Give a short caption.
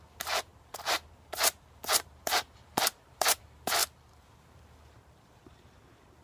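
Two wire pet brushes raked through a clump of dog hair, carding the fibres straight.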